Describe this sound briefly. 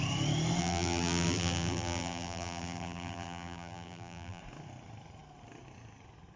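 CFMOTO NK650 parallel-twin engine accelerating away.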